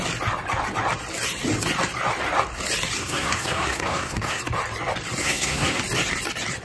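Wire whisk scraping and swishing through dry flour and cornmeal in a plastic mixing bowl, in a quick run of short strokes.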